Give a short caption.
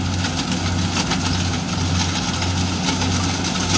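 Kubota tracked rice combine harvester's diesel engine running steadily as the machine cuts rice, growing somewhat louder as it comes closer.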